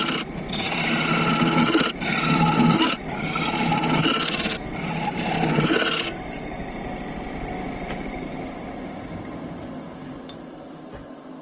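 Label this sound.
wood lathe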